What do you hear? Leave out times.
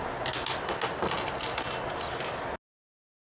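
Handling noise: a few light clicks and taps over low room hiss.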